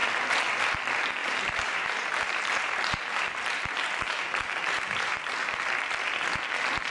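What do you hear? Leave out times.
Sustained applause, many hands clapping together at a steady level.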